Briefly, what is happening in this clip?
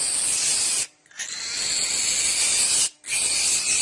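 Young wild piglet squealing in distress as it is pulled out of a pit trap by hand.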